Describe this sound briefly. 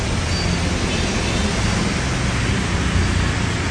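A steady low mechanical hum over a background of even noise.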